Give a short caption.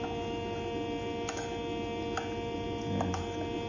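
Steady electrical hum made of several fixed tones, with a few light clinks of a metal spoon against a ceramic bowl as coconut milk is stirred.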